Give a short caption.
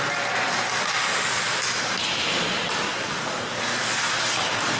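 Ice hockey play in a rink: skate blades scraping and hissing on the ice, with sharp clacks of sticks and puck several times.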